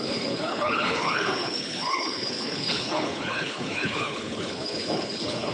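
Electric bumper cars running around a rink: a steady rumble from their motors and wheels on the floor, with a thin high whine over it.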